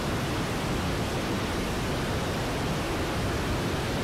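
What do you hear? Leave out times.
Loud, steady rushing hiss on the onboard camera of an RC turbine jet in flight: airflow and engine noise swamping the small microphone, with no distinct turbine whine.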